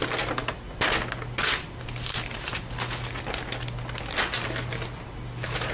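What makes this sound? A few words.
paper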